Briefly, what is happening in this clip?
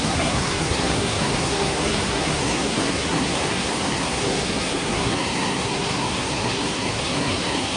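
River water rushing over a low stepped weir and down a rocky bed.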